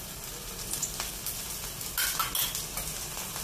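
Vegetable pudla batter frying with a faint sizzle in a nonstick pan as oil is drizzled onto it, with a few scattered clicks and a short cluster of sharp crackles about two seconds in.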